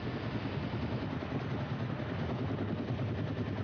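Navy Sea King recovery helicopter hovering, its rotor and engines making a steady fast chop.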